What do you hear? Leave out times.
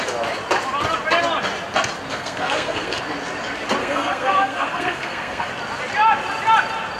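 Players shouting calls to each other across a football pitch in several short bursts.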